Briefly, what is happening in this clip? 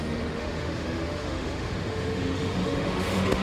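New York City Subway 4 train running on the tracks.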